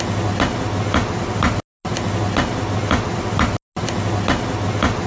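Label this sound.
clicks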